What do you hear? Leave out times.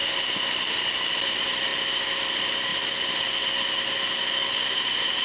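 Bark mulch blower running steadily, a high whine over a rush of air as mulch is blown out through its hose.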